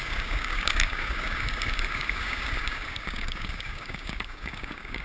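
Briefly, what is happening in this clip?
Sled sliding fast down a packed-snow trail.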